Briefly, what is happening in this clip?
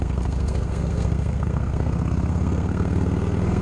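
Motorcycle engine pulling away at low revs and climbing in pitch as it accelerates.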